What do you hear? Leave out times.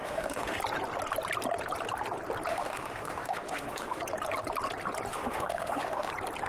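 Shallow, ice-edged stream trickling and gurgling over rocks, a steady flow dense with small splashes.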